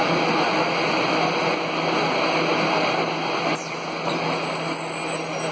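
Cardboard box production machinery running: a steady, loud mechanical noise with a constant low hum, and a couple of brief clicks about three and a half seconds in.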